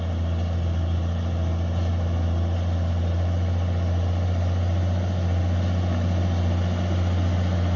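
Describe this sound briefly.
Hino tanker truck's diesel engine pulling up a dirt incline: a steady, deep drone held at one pitch that grows louder as the truck approaches.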